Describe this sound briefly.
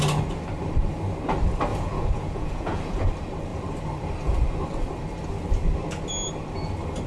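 Toyohashi Railway 3200-series tram running.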